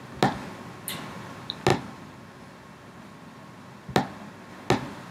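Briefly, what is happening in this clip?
Computer mouse clicking: about eight single sharp clicks at irregular intervals, with quiet room tone between them.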